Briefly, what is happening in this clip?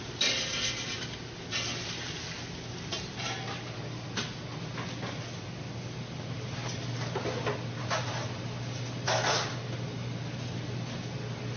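Large wok of water at a rolling boil over a steady low hum.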